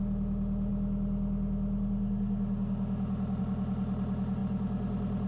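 Turbocharged Subaru Justy (a rebadged Suzuki Swift) engine idling steadily at about 1200 rpm while still cold, freshly restarted after a head-gasket repair, heard from inside the car. Its exhaust pulses give an even rhythmic throb.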